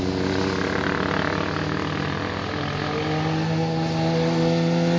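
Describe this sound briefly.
Motorcycles riding through a hairpin bend one after another. First a deep, low engine note from a cruiser.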